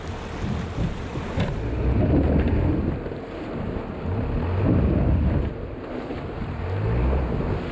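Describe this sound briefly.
Water rushing and splashing against the front of a Toyota Hilux Surf as it drives up a flowing stream bed, its engine revving up and down over and over beneath the water noise. Wind buffets the microphone.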